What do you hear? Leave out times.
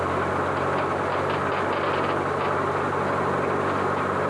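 Cessna 152's four-cylinder Lycoming piston engine and propeller droning steadily, heard from inside the small cockpit.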